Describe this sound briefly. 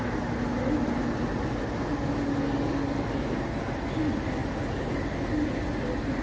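Pune–Ahmedabad AC Duronto Express passenger rake rolling slowly along the station track while being shunted, a steady running rumble with a low hum.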